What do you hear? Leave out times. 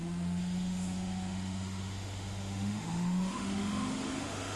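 2015 Mercedes-Benz GL450's 4.7-litre twin-turbo V8 revved in Park.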